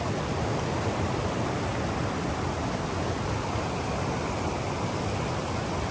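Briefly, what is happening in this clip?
Steady rush of water from a cascading mountain creek: an even, unbroken noise from low to high.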